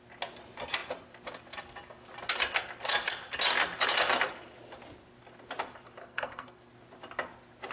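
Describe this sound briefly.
Hand socket ratchet clicking fast as nuts are run down onto half-inch bolts, drawing a steel frame patch plate tight against a truck frame.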